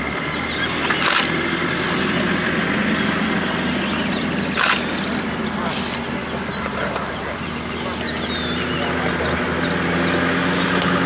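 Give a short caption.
African wild dogs feeding at an impala kill: scattered short, high-pitched falling squeaks and chirps.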